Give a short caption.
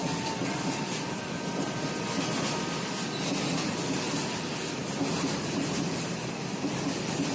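Freight wagons of a goods train rolling past at close range: a steady clatter of wheels over rail joints.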